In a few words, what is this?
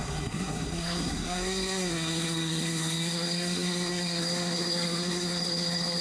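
quadcopter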